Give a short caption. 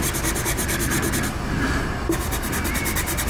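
Coloured pencil scratching on paper in quick, short back-and-forth shading strokes.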